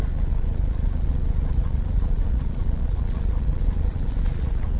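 A car engine running steadily with an even low hum, heard from inside the car.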